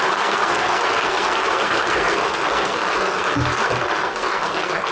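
Audience applauding in a large hall, dying away toward the end. A short low knock about three and a half seconds in as a beer glass is set down on the lectern.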